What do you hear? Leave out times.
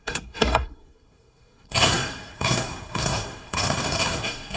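Pressure-treated lumber boards knocked into place in metal joist hangers: scattered wooden thunks.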